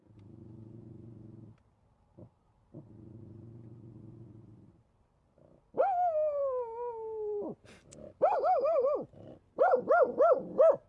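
Corgi growling low in two long stretches, then a long cry falling in pitch, then a run of quick, loud barks, about three a second.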